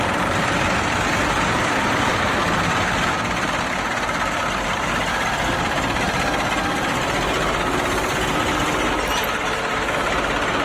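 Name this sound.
tractor engine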